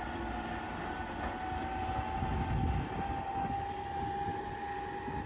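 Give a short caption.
Snowdon Mountain Railway diesel rack locomotive running as it pushes its carriage up the grade.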